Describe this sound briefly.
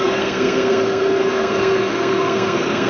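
Canister vacuum cleaner running steadily, its power nozzle being pushed slowly back and forth over carpet: a steady motor whine over the rush of air.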